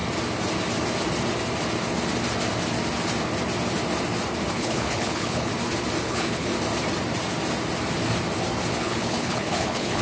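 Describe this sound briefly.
Steady background hum.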